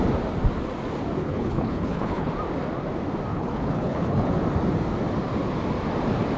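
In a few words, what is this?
ocean waves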